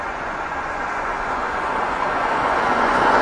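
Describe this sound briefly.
Road noise from a moving vehicle on a highway.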